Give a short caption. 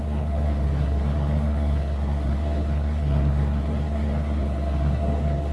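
Steady helicopter drone: a constant low hum with a high whine held on one pitch, over a hiss.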